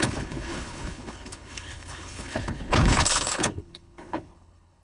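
A bag being gathered up and handled in a car's front seat: rustling and a few knocks, then a loud burst of noise about three seconds in as the driver gets out, a single click, and the sound fades away.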